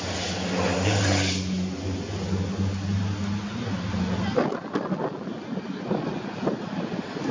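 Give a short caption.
Several racing trucks' diesel engines driving past in a pack, their engine notes stepping up and down as they accelerate and shift, overlapping from truck to truck.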